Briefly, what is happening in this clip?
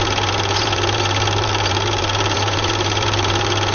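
Steady mechanical drone with a strong low hum and even hiss, unchanging throughout.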